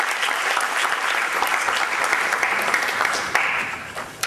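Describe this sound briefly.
Audience applauding.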